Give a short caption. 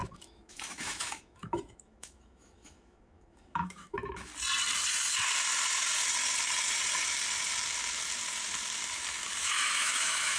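Marinated chicken pieces going into hot oil in a nonstick frying pan.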